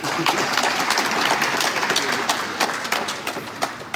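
Audience applauding: many hands clapping at once, swelling quickly at the start and fading away near the end.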